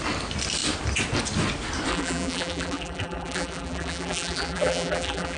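Crunchy broccoli curl snacks being bitten and chewed: scattered, irregular soft crunches.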